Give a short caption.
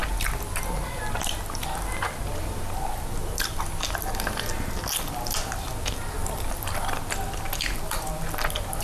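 Close-miked eating sounds: chewing and mouth-smacking on pulao rice eaten by hand, with many irregular sharp, wet mouth clicks.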